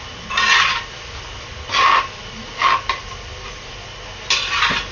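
Metal slotted spatula scraping and stirring around an aluminium wok of frying fish balls, four short scrapes a second or so apart.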